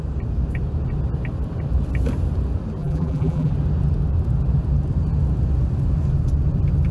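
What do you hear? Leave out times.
Car interior in slow traffic: a steady low rumble of engine and road noise.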